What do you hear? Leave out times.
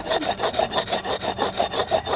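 Steel axe head being sharpened by hand on a flat stone, with fast back-and-forth scraping strokes.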